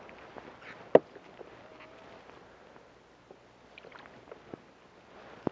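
Rustling of gloves and clothing while fishing line is pulled up hand over hand through an ice hole, with scattered small clicks. A sharp knock comes about a second in, and another knock about five and a half seconds in as a perch lands on the snowy ice.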